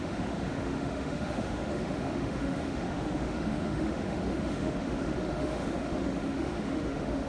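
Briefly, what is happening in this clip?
Steady drone of a running thermal paper coating machine, its motors and rollers turning, with a low hum and a fainter higher tone held steady over an even machine noise.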